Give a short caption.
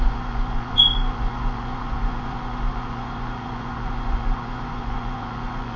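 Steady low hum and rumble of running machinery.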